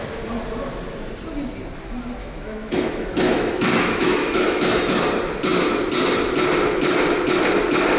Power Station of Art, Shanghai - Production exhibition wall
Construction workers are arranged exhibition, the third floor, The museum exhibition is arranged, Binaural recording, Zoom H6+ Soundman OKM II (Power Station of Art 20131127-4)
Huangpu, Shanghai, China